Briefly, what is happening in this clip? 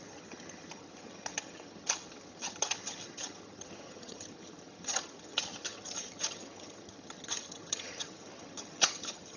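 Scissors snipping through thick folded paper: a series of short, sharp snips in irregular bunches.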